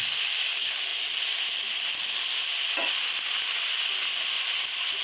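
Chopped spring onion stalks and potatoes sizzling steadily in hot oil in an aluminium wok, stirred with a metal spatula that clicks against the pan a couple of times.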